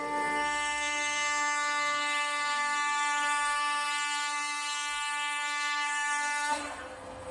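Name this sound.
train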